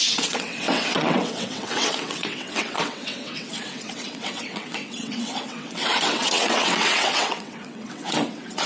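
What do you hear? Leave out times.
Old varnished painted canvas being cut with a blade and ripped by hand.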